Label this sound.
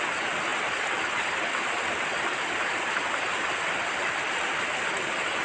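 ambient noise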